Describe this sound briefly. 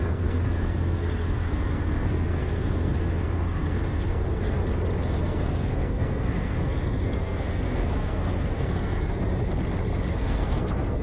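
A moving road vehicle running at a steady speed: an even engine hum with wind and road noise.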